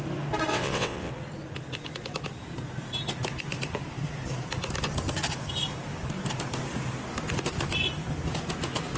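Clusters of quick sharp clicks and taps, with a few short high chirps in between, over a steady low hum.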